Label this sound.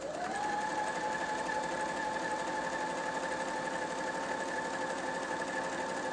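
sewing machine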